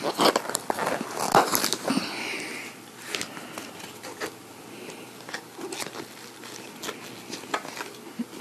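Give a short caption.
Hands tearing and crinkling the wrapping on a small boxed package.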